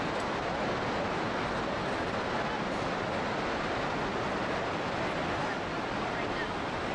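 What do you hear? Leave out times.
Steady rushing of white-water rapids on the Zambezi River, an even, loud wash of noise.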